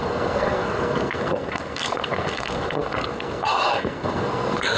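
Close-miked mouth sounds of eating and drinking: swallowing from an iced drink and chewing, with scattered short wet clicks and a couple of brief breathy exhales.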